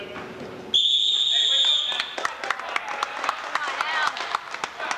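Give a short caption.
Referee's whistle.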